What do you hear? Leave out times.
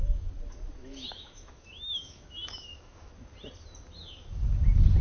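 Several birds calling.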